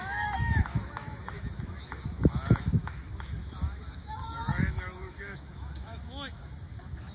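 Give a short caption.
Distant shouts and calls of players and spectators across an outdoor lacrosse field.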